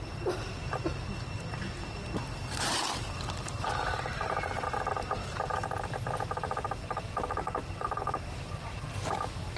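A brief loud rush of noise about two and a half seconds in. Then an animal calls in a run of short, buzzy, pulsed bursts lasting several seconds.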